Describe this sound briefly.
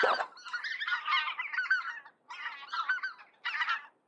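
A flock of greater white-fronted geese calling.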